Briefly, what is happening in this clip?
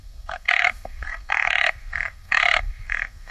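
Tree frog calling.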